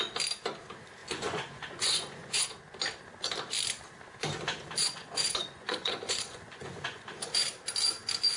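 Socket ratchet wrench clicking in short, uneven runs as it is swung back and forth to loosen the cylinder-head bolts of a small flathead engine, some clicks followed by a faint metallic ring.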